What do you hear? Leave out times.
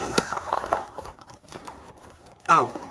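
Scissors snipping and cutting through tape on a cardboard doll box, with irregular clicks, scraping and tearing of cardboard and tape as the flaps are pried apart.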